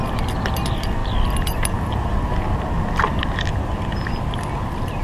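Wind rumbling on a chest-mounted camera microphone, with scattered light metallic clicks and clinks from the spinnerbait's blade and wire as a hooked largemouth bass is held up; one sharper click about two and a half seconds in.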